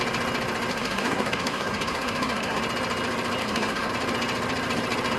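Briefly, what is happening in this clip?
Baby Lock Tiara sewing machine running steadily, its needle stitching rapidly through painted fabric in free-motion embroidery.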